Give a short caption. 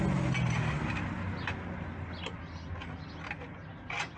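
Sharp metallic clinks and taps of a hammer and steel lever on steel wire rod as the ends of a rebar stirrup are bent over on a homemade angle-iron bender.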